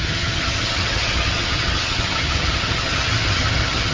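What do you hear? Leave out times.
Kia Sorento's engine idling steadily, heard inside the cabin as a constant low hum under an even hiss of air.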